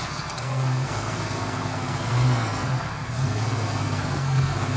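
Jeep Wrangler YJ's engine working at low speed under load as it crawls over boulders, revving up briefly about three times and dropping back between.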